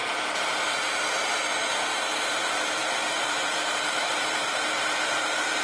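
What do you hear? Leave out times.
Stampin' Up! embossing heat tool blowing hot air, a steady fan hiss with a faint high whine. It is melting silver embossing powder on stamped cardstock during heat embossing.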